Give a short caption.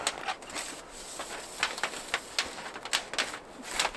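Irregular sharp clicks, knocks and crunches from a long wooden pole being handled against a canvas tent, with footsteps in snow.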